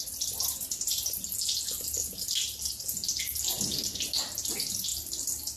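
Water trickling down a rock face and dripping onto stone, a faint patter of many small drops.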